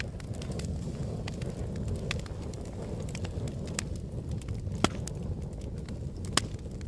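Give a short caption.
Wood fire burning: a steady low rush of flames with frequent sharp crackles and pops.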